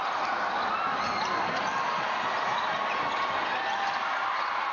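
Basketball in play: the ball bouncing on a hardwood court and sneakers squeaking in short rising-and-falling chirps, over a steady crowd hum.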